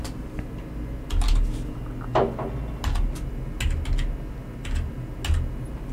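Computer keyboard typing: a short run of irregularly spaced keystrokes as a word is typed out.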